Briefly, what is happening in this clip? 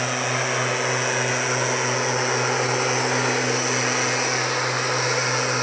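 STIHL backpack mistblower's two-stroke engine running steadily at working speed, with the rush of air from the blower tube as it sprays weedkiller mist.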